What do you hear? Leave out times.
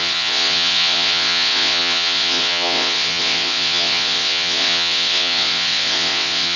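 Vegetables sizzling in hot oil in a kadhai, a steady hiss, while a spatula stirs and scrapes them around the pan now and then.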